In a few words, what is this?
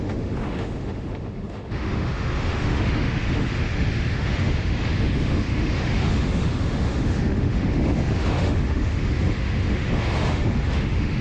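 motorcycle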